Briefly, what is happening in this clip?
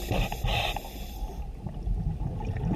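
A scuba diver breathing through a regulator underwater: a hissing inhale through the regulator alternates with a low rumbling rush of exhaled bubbles, in slow, regular breaths.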